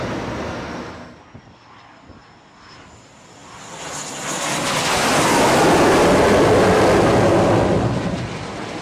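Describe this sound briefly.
Jet engine noise of an X-47B drone landing on an aircraft carrier deck.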